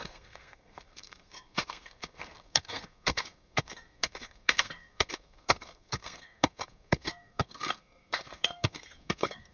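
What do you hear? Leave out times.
Irregular sharp clinks, taps and scrapes of hard objects knocking together.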